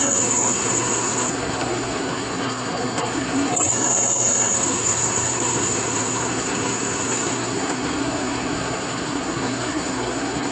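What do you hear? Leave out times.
A milling machine's spindle runs steadily while its drill bit cuts a hole through a metal part.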